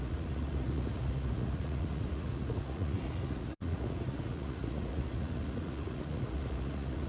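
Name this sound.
car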